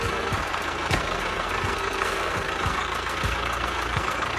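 An engine running steadily at idle with a regular low knock, about two to three beats a second.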